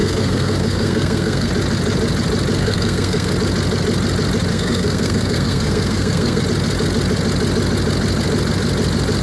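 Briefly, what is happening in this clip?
A P-47 Thunderbolt's Pratt & Whitney R-2800 18-cylinder radial engine runs steadily on its first start after months of sitting, clearing oil from the lower cylinders and supercharger.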